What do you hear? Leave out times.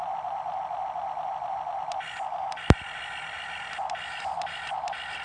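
Small electric motors and plastic gearboxes of a Huina remote-control toy excavator whining as it swings and moves its boom and bucket, starting and stopping with each control input.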